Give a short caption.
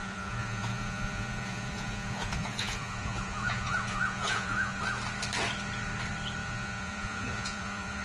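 Hydraulic waste baler's power pack humming steadily while plastic waste is loaded into its chamber, with about five sharp knocks and clatters from the loading.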